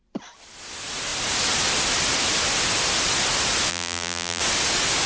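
Loud radio-static hiss that fades in over about a second, holds steady for about four seconds, then cuts off suddenly.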